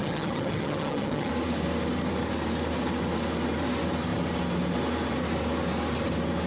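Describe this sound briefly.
Kubota MX4700 tractor's diesel engine running steadily under load, driving a six-foot Woods rotary cutter (bush hog) through tall grass and brush.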